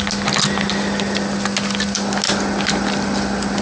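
Light, irregular clicks and taps as a mostly metal H0-scale Märklin BR 01 model steam locomotive and its tender are set down and worked onto the track rails by hand.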